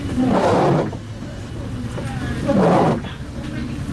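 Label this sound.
windscreen wiper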